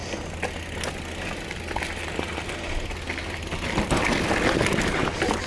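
2017 Trek Remedy 7 mountain bike rolling over a dirt trail: tyre noise and the bike's parts rattling and clicking over the ground, getting busier and louder about three and a half seconds in, with a couple of sharp knocks near the end.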